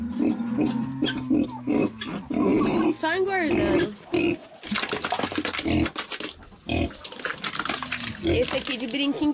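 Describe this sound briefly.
Domestic pigs grunting over and over as they feed at a trough.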